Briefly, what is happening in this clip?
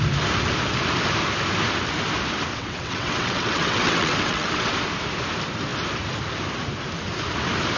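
Steady rain with rolls of thunder.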